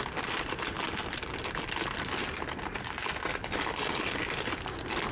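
Clear plastic toothbrush wrapper crinkling and crackling as it is handled and pulled open by hand, a continuous stream of small crinkles.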